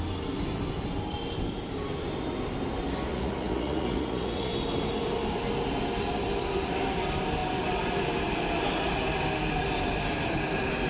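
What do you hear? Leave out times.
Two Hyderabad Metro electric trains pulling into the station: a steady rumble of wheels and running gear, with whining tones that slide in pitch as the trains come in to stop.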